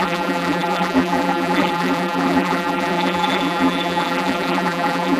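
110-volt electric quartz space heater running, its fan giving a steady whir with faint humming tones.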